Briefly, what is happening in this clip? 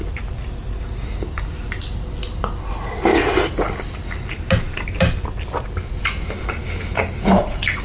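Close-miked wet chewing of soft, slimy cooked spinach, with small mouth clicks and lip smacks throughout.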